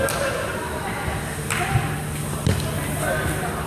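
A futsal ball hit sharply once, about two and a half seconds in, with a few lighter knocks before it.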